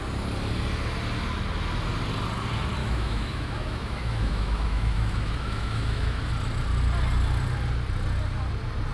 in the market, motorcycle, Vendors, Construction sound